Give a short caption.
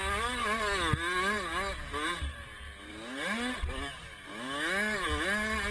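Two-stroke 65cc motocross bike engine heard from on board, revving up and down over and over as the bike is ridden hard, with wind rumbling on the microphone.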